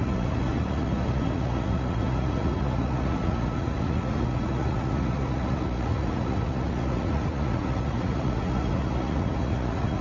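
Steady engine drone of an aircraft in flight, heard from on board: a constant low hum with a few faint steady tones above it.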